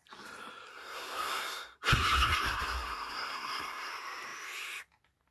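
Two long breaths close to the microphone, the second louder and lasting about three seconds before cutting off suddenly.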